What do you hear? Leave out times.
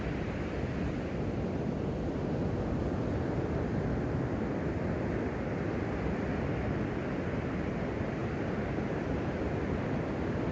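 Surf breaking on a sandy beach.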